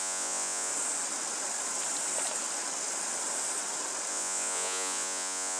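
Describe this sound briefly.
River water rushing steadily through a shallow, stony run, with a few faint splashes from a hooked trout being drawn in through the shallows.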